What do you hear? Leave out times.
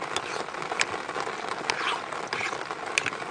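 Steady rain falling, with scattered sharp clicks of a spoon against a ceramic bowl as the yogurt is stirred.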